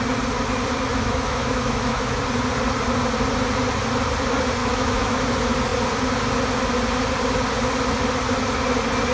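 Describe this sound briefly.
A honeybee swarm buzzing in a steady, dense hum as thousands of bees fly around and settle into a swarm trap box.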